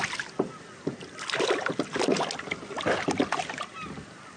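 A hooked mackerel thrashing and splashing at the water's surface as it is reeled in on sabiki feathers, in irregular bursts. The splashing dies away near the end as the fish is lifted clear of the water.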